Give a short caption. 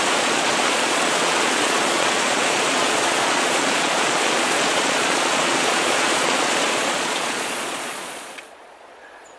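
Steep mountain creek cascading over rocks, a steady rushing of water.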